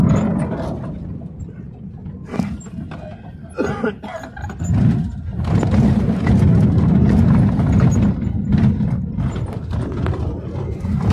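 Vehicle engine and road rumble heard from inside a vehicle, with a few knocks and some faint voices.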